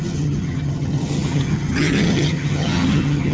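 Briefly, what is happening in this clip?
Motocross bikes running hard on a dirt track, engine pitch rising and falling as riders accelerate and back off.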